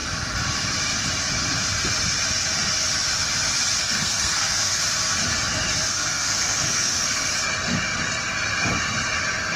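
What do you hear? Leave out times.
Steam whistle of an ex-LNER J94 (Austerity 0-6-0 saddle tank) locomotive.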